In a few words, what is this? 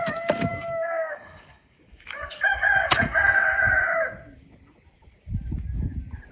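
rooster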